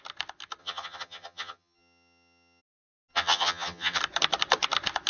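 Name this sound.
keyboard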